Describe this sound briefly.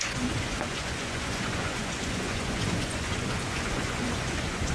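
Steady rain falling on a surface.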